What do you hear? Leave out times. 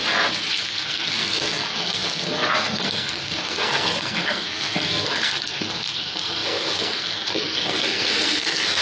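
Sarson ka saag sizzling in a pan on the stove as it is stirred with a spatula, with the spatula scraping through it and now and then knocking against the pan.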